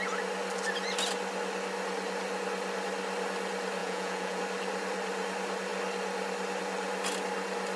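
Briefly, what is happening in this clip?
A steady machine-like hum with hiss.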